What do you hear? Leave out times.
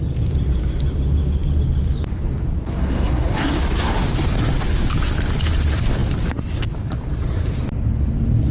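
Low, steady rumble of road traffic.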